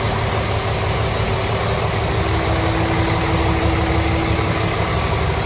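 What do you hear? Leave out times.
Scania R450 truck's 13-litre six-cylinder diesel idling steadily.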